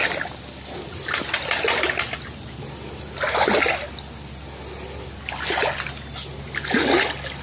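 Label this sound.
wading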